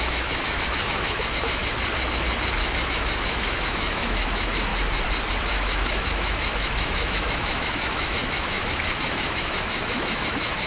Route de Tavernes, Barjols, Frankreich - summer (lunchtime) at the creek
at the creek: cicadas, aeroplane removed, cars removed, now and then some birds.